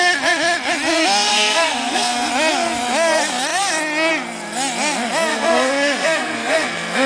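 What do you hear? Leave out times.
Small nitro engines of radio-controlled cars revving hard, several at once.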